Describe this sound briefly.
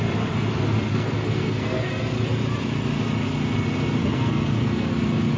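Small engine running steadily at a constant speed, a low even hum.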